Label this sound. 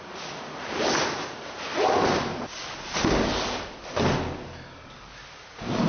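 sleeping bag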